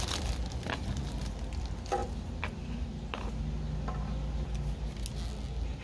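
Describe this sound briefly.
Light handling noises: a few scattered soft clicks and taps with faint rustling, over a low steady hum.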